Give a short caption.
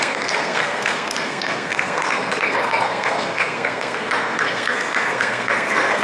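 Ringside audience applauding steadily.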